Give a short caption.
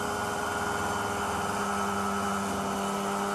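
Mosquito ultralight helicopter's engine and main rotor running steadily at flight power.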